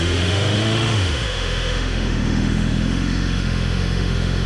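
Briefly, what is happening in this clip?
2020 BMW S1000RR inline-four idling through a titanium full-race exhaust with its dB Killer insert fitted.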